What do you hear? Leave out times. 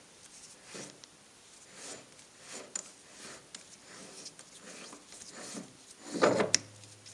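Metal lathe back plate being unscrewed by hand from the threaded spindle nose of a Weiler capstan lathe, turn after turn.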